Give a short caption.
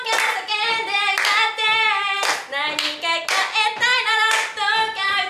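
A young woman singing Japanese pop lyrics a cappella over a steady clapped beat.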